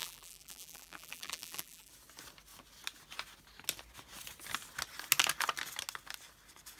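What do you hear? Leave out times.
Origami paper rustling and crinkling as hands fold it into a multi-layered model.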